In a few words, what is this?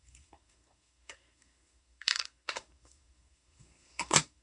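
ink pad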